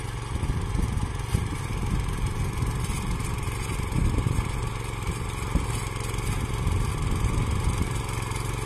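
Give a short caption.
The small engine of a mini power tiller runs steadily under load as its rotary tines work the soil, growing gradually louder as the machine comes closer.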